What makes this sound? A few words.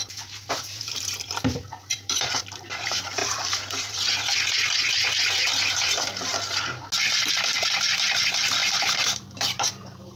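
stirring spoon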